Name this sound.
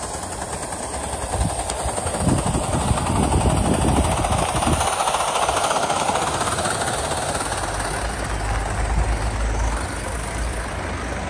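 model steam locomotive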